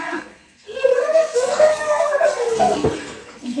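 Water being poured and splashing over a child taking a cold shower. About a second in, the child lets out one long wordless cry whose pitch rises and then falls.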